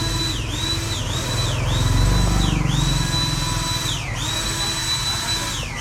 Sound effects > Other mechanisms, engines, machines
Máy Thỏi Không Khí - Air Blow Machine 1
Air blow machine for clean house. iPhone 7 Plus 2026.01.20 16:34